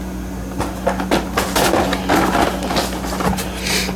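Carded action figures being handled and swapped: a scatter of light crinkles, clicks and taps from the plastic blister bubbles and cardboard backing cards.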